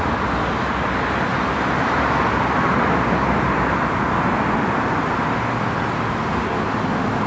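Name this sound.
train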